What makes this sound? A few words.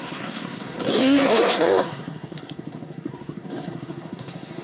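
motorcycle engine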